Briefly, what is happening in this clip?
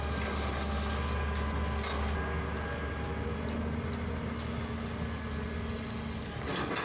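Long-arm Hitachi UH07 hydraulic excavator working, its diesel engine running steadily under hydraulic load. A few short clanks and scrapes break through.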